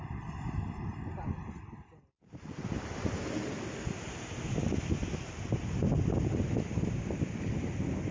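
Wind rushing over the microphone with sea water washing against a rocky shore, after a brief drop-out about two seconds in. The wind gusts louder about four and a half to six and a half seconds in.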